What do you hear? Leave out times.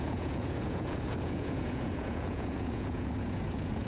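Harley-Davidson Dyna Low Rider V-twin running on the move.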